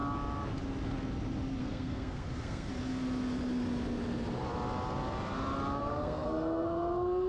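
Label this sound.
motorcycle engine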